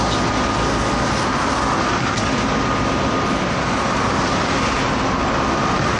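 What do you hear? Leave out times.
Road traffic close by: a steady rush of passing vehicles over a constant faint high tone.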